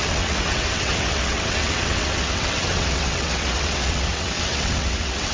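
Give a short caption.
Auto shredder residue recycling line running: a steady, loud rush of mill, conveyor and air-separator machinery with a deep hum underneath.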